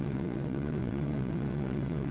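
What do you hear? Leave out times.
Cabin noise inside a Boeing 737-800 on approach: its CFM56 turbofan engines and the airflow past the fuselage, heard as a steady low rumble with a faint steady whine above it.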